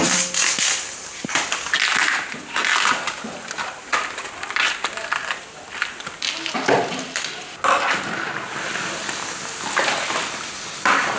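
Husks being torn by hand from fresh bitter bamboo shoots: a run of irregular crisp tearing and cracking sounds. A steady hiss comes in from about seven and a half seconds in.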